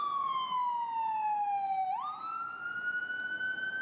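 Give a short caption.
Ambulance's engine running with a low rumble as it pulls out.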